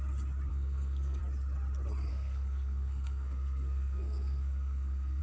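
Motorized outrigger boat's engine running with a steady low hum.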